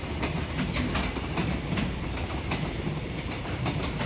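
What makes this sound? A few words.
freight train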